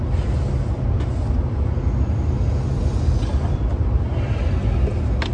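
Steady low background rumble, with a few faint scraping sounds and one sharp click near the end.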